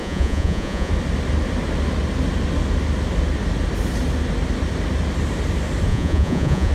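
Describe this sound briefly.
Interior of a Sydney Trains K set double-deck electric train moving at speed: a steady low rumble of wheels on rail and running gear with no break.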